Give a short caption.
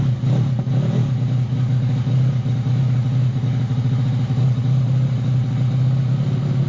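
Yamaha Vega ZR's four-stroke engine, bored out to about 193 cc with a swapped Mio cylinder, is kick-started.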